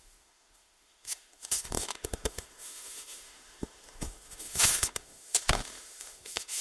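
Handling noise of a webcam being picked up and moved: rustling, scraping and knocking close to the microphone, starting about one and a half seconds in, with the loudest scrapes around two and four and a half to five and a half seconds in.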